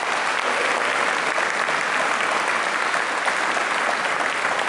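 Audience applauding: many hands clapping together in a steady, dense round of applause.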